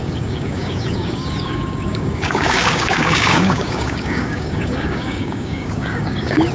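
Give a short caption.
A hooked catla thrashing at the surface of shallow lake water as it is drawn in on a handline.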